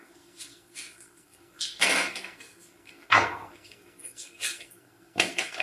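Kitchen cookware being handled on a countertop: a cooking pot lifted away and a steel bowl set down, heard as about half a dozen separate knocks and scrapes, the longest about one and a half seconds in.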